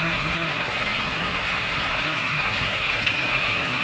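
Pressure washer running steadily, a low motor hum under the constant hiss of its water jet spraying against a metal gas grill.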